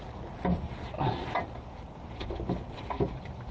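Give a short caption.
Irregular sharp knocks and clinks of hand work on a car's underside at the drivetrain: about a dozen separate strikes.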